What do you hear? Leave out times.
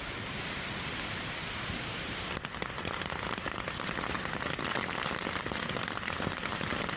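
Rain pattering on a hammock's rain fly, many separate drop hits over a steady hiss.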